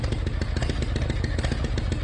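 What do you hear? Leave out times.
1951 Harley-Davidson FL Panhead V-twin kick-started.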